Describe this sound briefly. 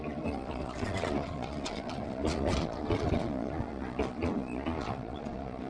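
Wheels of a small rail vehicle on narrow-gauge track, a steady rumble with irregular clicks and knocks of the rail joints.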